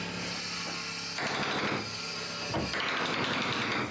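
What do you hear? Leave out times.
Construction work on a wooden coop roof: several bursts of nailing and tool noise as the sheathing is fastened down, over a steady hum.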